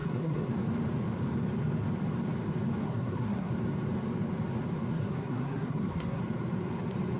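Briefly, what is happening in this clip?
Car driving slowly, heard from inside the cabin: a steady low rumble of engine and tyres, with a few faint clicks.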